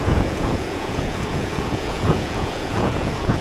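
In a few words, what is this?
wind noise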